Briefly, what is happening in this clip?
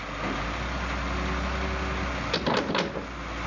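Diesel engines of a Volvo wheel loader and a New Holland tractor running under load.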